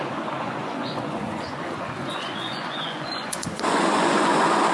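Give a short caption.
A road vehicle passing close by.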